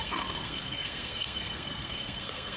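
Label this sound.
pig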